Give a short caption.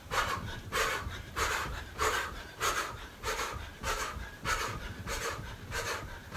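A man breathing hard from fast high knees on the spot.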